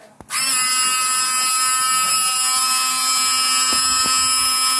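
A 12-volt car windscreen washer pump motor switches on suddenly about half a second in and runs with a steady high whine, spraying water. The pump has been switched on through a relay by the deterrent's PIR motion sensor.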